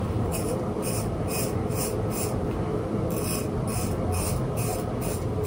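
Straight razor scraping stubble off a lathered face in short, quick strokes: a run of about five strokes starting about half a second in, then a second run of about six after a brief pause.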